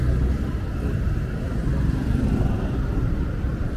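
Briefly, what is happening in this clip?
Busy street traffic.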